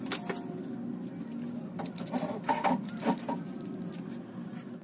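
Small scattered clicks and scratches of a metal pick and soldering iron working at a stabilizer circuit board to take off its burnt diodes, over a low steady hum.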